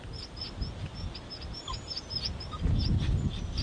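A small bird calling in a rapid series of short, high chirps, about three or four a second, over a low rumbling noise that gets louder about three seconds in.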